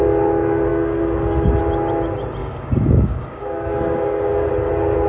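Train horn sounding a chord of several notes in two long blasts, the second starting a little under three and a half seconds in, over the low rumble of the train. A brief loud low rumble falls in the gap between the blasts, about two and a half seconds in.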